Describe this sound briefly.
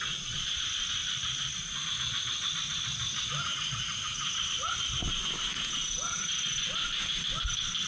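Night chorus of frogs calling in short, rising chirps that come in quick runs, over a steady high buzz of insects.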